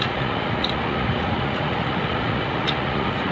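Steady background hum of room noise, with a few soft clicks from eating and handling food on a plate.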